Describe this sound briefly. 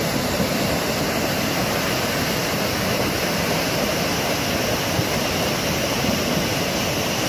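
Swollen, muddy river in flood: fast water rushing and pouring over a broken crossing, a steady, unbroken noise of churning water.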